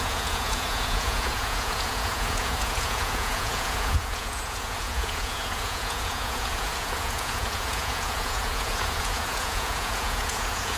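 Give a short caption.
Steady heavy rain falling on a camper van's roof and windows, an even hiss of drops over a constant low rumble.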